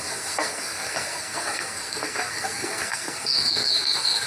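Hand-eating sounds of rice and pork curry: scattered soft mouth clicks and smacks from chewing, the sharpest about half a second in. A quick run of about five short, high, falling chirps comes a little after three seconds in.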